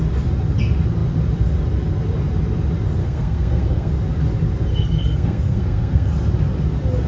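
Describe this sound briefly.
Singapore MRT East West Line train heard from inside the car: a steady low rumble.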